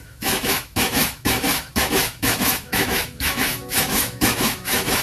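Bristle shoe brush buffing a polished leather shoe in quick back-and-forth strokes, about three a second, after a short pause near the start. This is the final brushing that brings the shine cream up to a gloss.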